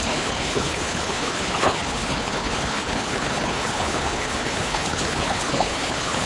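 Shallow woodland stream flowing, a steady rush of running water, with a couple of faint knocks about a second and one and a half seconds in.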